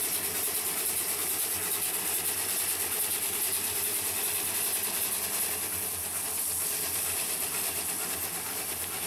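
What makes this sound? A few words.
steam engine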